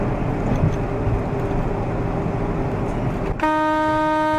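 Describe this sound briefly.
Steady road and engine noise inside a semi-truck's cab.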